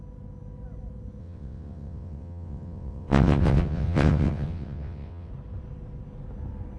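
A battery of self-propelled howitzers firing a ragged volley: about half a dozen heavy gun blasts in quick succession, starting a little over two and a half seconds in and packed into about a second, then a low rolling echo that dies away. Before the volley there is only a low steady rumble.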